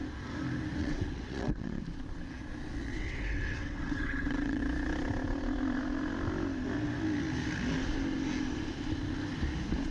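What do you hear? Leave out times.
Motocross bike's engine running hard on a dirt track, heard from the bike itself, its pitch rising and falling as the throttle is opened and closed through corners and jumps.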